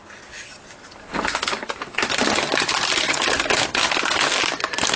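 Handling of packaging and parts in a foam-packed kit box: rapid crinkling of plastic bags mixed with small clicks. It sets in a little over a second in and runs on busily.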